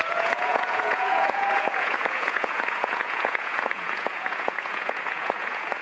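Audience applauding. The clapping starts abruptly a moment in and keeps up steadily.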